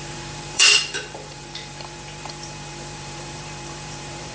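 Glass bottle clinking sharply against a drinking glass about a second in, with a brief ring. Then the dark drink is poured quietly into the glass over a steady low hum.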